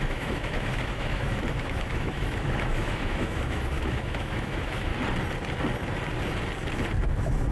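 Car driving on a wet road, heard from inside the cabin: steady tyre and road noise with rain on the windshield and a few light ticks.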